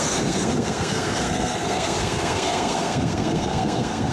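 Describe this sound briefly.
Cessna Citation Latitude business jet on landing approach, its twin Pratt & Whitney Canada PW306D1 turbofans making a rushing jet noise with a high whine.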